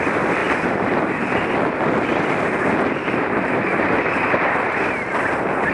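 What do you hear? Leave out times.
Steady rushing of wind over the microphone of a camera carried by a skier moving downhill, mixed with the hiss and scrape of skis on packed snow.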